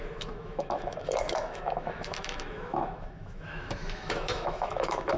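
Backgammon play: a string of sharp clacks and clatters as checkers are set down and dice are rolled onto the board, with a sharp tap from the game clock at the start.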